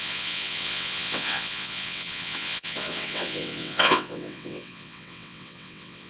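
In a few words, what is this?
frying pan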